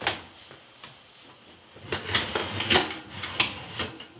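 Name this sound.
roasting pan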